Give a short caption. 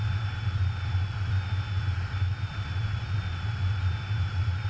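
Steady, low rumbling wind noise on a GoPro in its housing as a skydiving helmet falls unmanned through the air, with a faint high whistle wavering in a regular rhythm.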